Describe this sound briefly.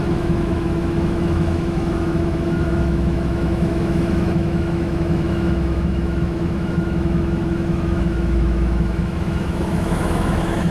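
Mazda 3's 2.3-litre four-cylinder idling with a steady hum, heard from inside the cabin while stopped.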